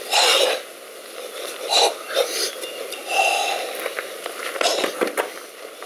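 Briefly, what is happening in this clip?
A group's forceful, rhythmic breathing during a White Crane exercise for explosive power.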